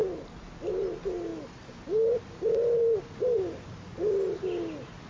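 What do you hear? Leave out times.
A pigeon cooing over and over in short repeated calls.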